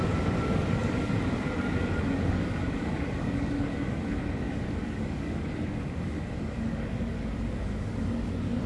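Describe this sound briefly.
Electric commuter train at the platform: a steady low hum.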